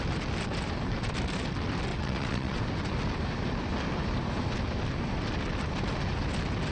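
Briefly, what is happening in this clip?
Express passenger train running at speed, heard from on board: a steady rumble of the coaches on the rails.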